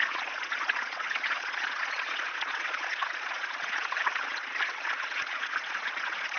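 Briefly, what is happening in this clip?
Spring water running steadily along a narrow raised limestone-tufa (sinter) channel, a constant fine trickle.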